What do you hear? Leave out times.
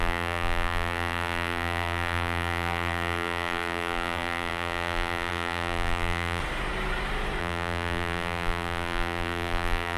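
Mercedes Actros 2545 tractor unit's 450 bhp diesel engine idling steadily.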